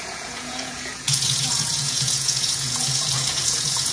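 Kitchen faucet running into a sink; about a second in the flow suddenly gets louder and then runs on steadily with a strong hiss.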